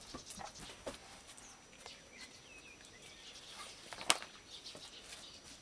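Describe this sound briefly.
Two large dogs moving about and playing on mats, with scattered scuffling, paw steps and rustling.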